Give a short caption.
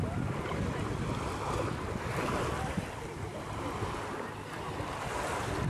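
Wind buffeting the microphone.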